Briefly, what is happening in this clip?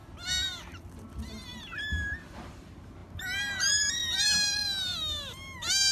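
Young kittens mewing over and over.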